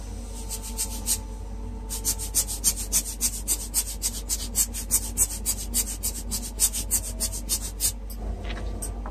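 Rapid, even puffs of air from a hand-squeezed air blower aimed at wet alcohol ink, about three hissing puffs a second, with a short break about one and a half seconds in, stopping near the end.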